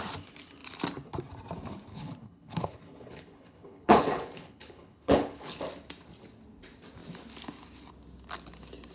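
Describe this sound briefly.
Cardboard hobby box of 2020 Panini Diamond Kings baseball cards being pulled open and its foil card packs handled: irregular crinkling, tearing and scraping.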